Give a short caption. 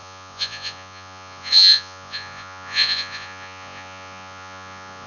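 Several light clicks and clinks of small hard objects being handled.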